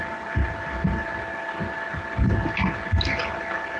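Stylus strokes and taps on a pen tablet while handwriting digits: several soft, irregular low thumps over a faint steady electrical hum.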